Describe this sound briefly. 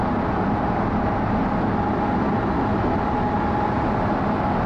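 Steady road and engine noise heard inside a moving car's cabin as it drives through a highway tunnel, a dense even rumble with a faint steady whine above it.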